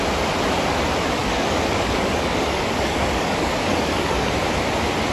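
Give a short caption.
River water rushing over rocks and through shallow rapids: a steady, even rush that does not change.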